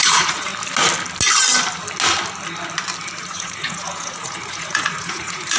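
Ladle stirring a thin, simmering bottle gourd curry in a metal kadhai: several wet swishes and scrapes. The loudest comes about one and a half seconds in and opens with a sharp knock of the ladle against the pan.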